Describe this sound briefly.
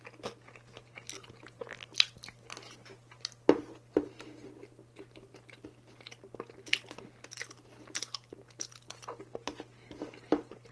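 Close-miked eating of chocolate layer cake with a metal spoon: chewing, lip smacks and many irregular sharp clicks, over a steady low hum.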